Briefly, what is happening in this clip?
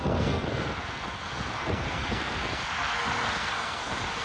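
Airbus A350-1000's Rolls-Royce Trent XWB-97 turbofans running at taxi power as the jet rolls past close by.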